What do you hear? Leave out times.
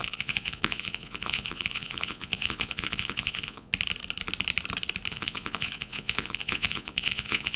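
Continuous typing on a Smith+Rune Iron165 SE 65% keyboard built with a flexible PETG plate, bottom gaskets only and no sound dampening, fitted with Milky Top H1 linear switches lubed with 205g0 and GMK keycaps. The keystrokes come in a dense, steady stream that starts just after the opening, with a few brief pauses.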